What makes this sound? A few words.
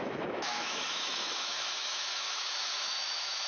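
table saw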